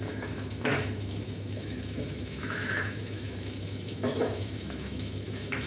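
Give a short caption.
Ghee melting and sizzling in a hot metal kadhai over a gas burner.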